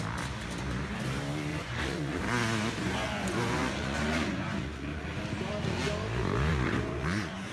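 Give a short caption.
Several dirt bike engines revving and running as bikes pass one after another on the trail, their pitch rising and falling with the throttle, with spectators' voices underneath.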